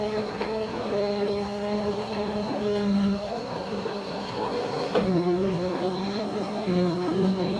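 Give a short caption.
Bissell Helix upright vacuum cleaner running on a rug: a steady motor hum with a thin high whine.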